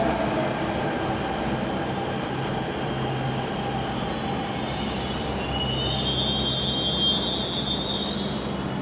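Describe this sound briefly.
Delhi Metro Blue Line train pulling into a station: its motor whine falls steadily in pitch as it slows, over a constant low rumble.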